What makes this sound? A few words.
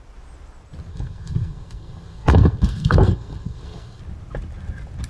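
thud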